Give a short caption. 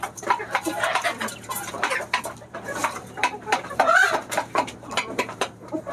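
A bird pecking grain out of a small plastic cup held in the hand: rapid, irregular clicking taps on the plastic, with chickens clucking.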